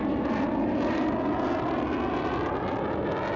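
F/A-18 Hornet's twin General Electric F404 turbofans in a loud, steady jet roar as the fighter flies its display pass, the hiss easing slightly toward the end.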